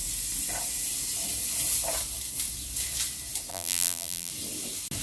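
Chopped garlic frying gently in olive oil in a non-stick pan at medium heat: a faint, steady sizzle, with a few soft scrapes of a silicone spatula stirring it.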